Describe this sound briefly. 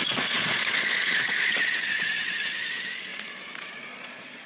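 Electric motors of a Traxxas E-Maxx RC monster truck whining as it tows a bicycle trailer, the pitch rising and falling with its speed.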